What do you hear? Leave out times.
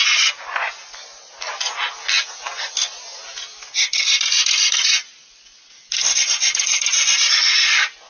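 Crayon scribbling on paper.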